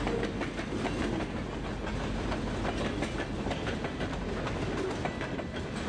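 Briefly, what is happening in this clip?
Freight train rolling past close by.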